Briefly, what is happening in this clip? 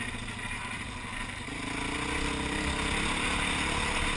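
Enduro motorcycle engine under way on a gravel track, heard from the rider's helmet camera. The engine note rises and falls in pitch several times with throttle and gear changes, over a steady rushing noise.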